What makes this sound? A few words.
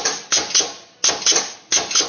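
crimping machine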